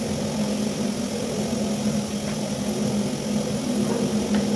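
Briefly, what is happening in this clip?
Chopped tomatoes sizzling as they fry in a pot on a gas stove, stirred and scraped with a plastic spoon.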